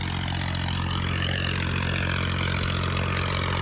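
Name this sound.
tractor engine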